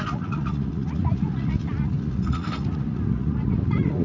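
A steady low rumble, with bird calls on top: two short rasping calls, one near the start and one about two and a half seconds in, and a few faint chirps.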